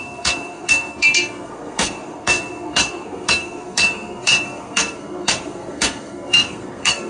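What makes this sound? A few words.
blacksmith hammer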